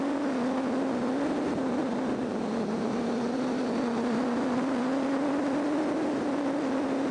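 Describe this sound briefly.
Motorcycle engine running while riding through a series of bends, its note dipping and rising several times with engine speed.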